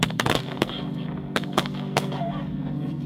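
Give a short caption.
Fireworks going off: a run of sharp, irregularly spaced bangs and pops, over low sustained droning tones.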